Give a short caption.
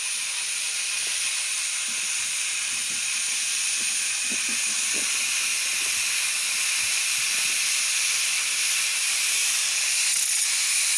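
Steam hissing from a homemade pressure-cooker steam engine.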